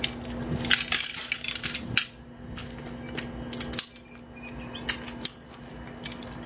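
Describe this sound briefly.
Steel link chain clinking and rattling against the metal of a Hi-Lift style jack and its nose piece as it is pulled through and hooked.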